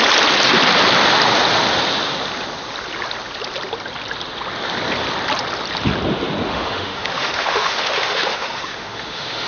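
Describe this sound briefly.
Ocean surf.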